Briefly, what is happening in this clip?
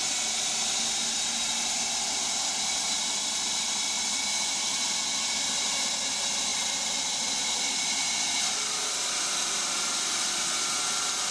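Hercus small CNC lathe turning an aluminium blank: a steady machining whine with several held tones over a hiss, from the spindle and its DC motor, with the tool cutting. The motor is working at its full rated current on a deep roughing cut.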